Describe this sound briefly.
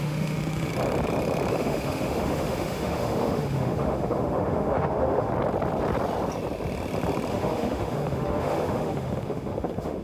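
Motorbike ridden along a sandy road.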